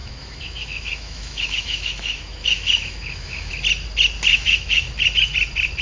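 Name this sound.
insect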